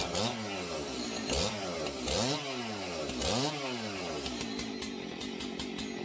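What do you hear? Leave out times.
Husqvarna 272XP two-stroke chainsaw, which has no decompression valve, pull-started with its rebuilt recoil starter: several quick rope pulls.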